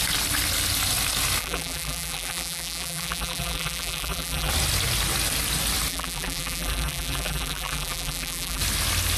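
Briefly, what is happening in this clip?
Floured whole catfish frying in hot oil in a skillet.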